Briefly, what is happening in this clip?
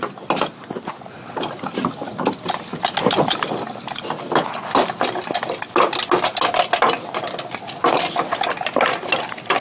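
Wooden dog marionette clattering on wooden deck boards, its jointed wooden legs and feet knocking and tapping in quick, irregular clicks as it is worked on its strings.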